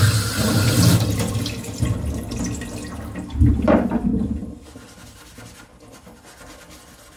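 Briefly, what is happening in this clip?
Kitchen tap running, water splashing over a knife blade and hand into a stainless-steel sink.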